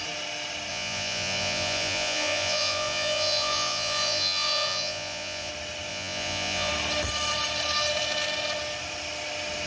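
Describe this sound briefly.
CNC router spindle whining steadily as its bit carves into a wooden panel, with the rasping noise of the wood being cut.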